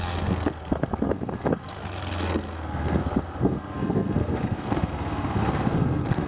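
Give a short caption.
Aprilia Pegaso 650 Strada's single-cylinder engine running as the motorcycle is ridden along, mixed with wind buffeting the microphone.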